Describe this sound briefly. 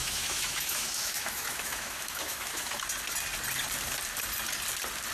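Hail and heavy rain pelting a wooden deck and railing: a steady hiss of rain dotted with many sharp ticks of hailstones striking.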